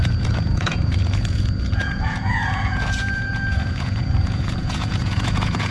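A rooster crows once, a rising call held on one steady note from about two to four seconds in. Plastic seasoning sachets are snipped open with scissors and crinkle as they are handled; the sharpest snip comes about a second in.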